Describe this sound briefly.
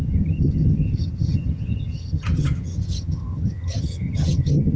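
Wind rumbling and buffeting on the microphone in irregular gusts.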